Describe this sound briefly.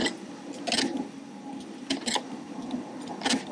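Card panels and a roll of double-sided tape being handled on a cutting mat.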